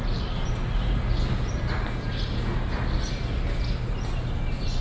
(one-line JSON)
{"title": "太麻里街74-78號, Tavualje St., Taimali Township - Morning street", "date": "2018-04-01 08:09:00", "description": "Morning street, Traffic sound, Bird cry, Seafood shop\nBinaural recordings, Sony PCM D100+ Soundman OKM II", "latitude": "22.61", "longitude": "121.01", "altitude": "15", "timezone": "Asia/Taipei"}